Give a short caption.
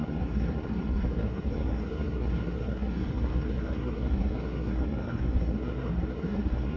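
A barge's engine running steadily while under way: a constant heavy drone with a few unchanging whining tones above it.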